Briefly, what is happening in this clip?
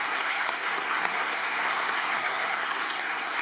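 Concert audience applauding steadily for the band, with a few brief calls from the crowd standing out above the clapping.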